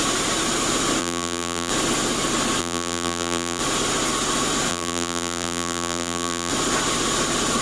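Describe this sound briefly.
Sawmill band saw running steadily while cutting through old acacia timber.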